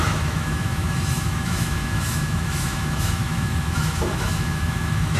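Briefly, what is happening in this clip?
Steady low machinery hum with two faint, steady, whistling tones above it, and a few light clicks and knocks scattered through.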